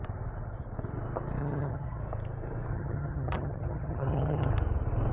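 Honda ADV 160 scooter's single-cylinder engine running at low speed on a rough dirt trail, with a steady rumble from the tyres and chassis over the uneven ground and a few sharp clicks. It grows a little louder about four and a half seconds in.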